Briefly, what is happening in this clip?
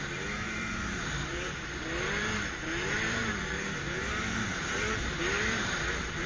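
Arctic Cat M8000 Sno Pro snowmobile's two-stroke twin engine running hard through deep powder, its revs rising and falling over and over as the throttle is worked.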